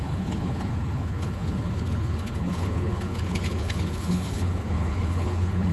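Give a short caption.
Diesel engine of a Sumitomo HA45W asphalt finisher running steadily during paving.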